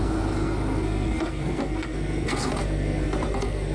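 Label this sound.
backhoe loader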